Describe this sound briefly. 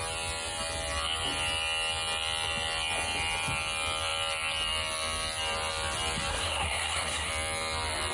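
Cordless pet clipper, a Wahl Bravura, running with a steady electric hum as it shaves a Persian cat's matted coat.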